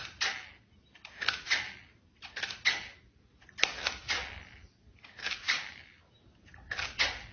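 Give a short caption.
A cat crunching small dry bits of food.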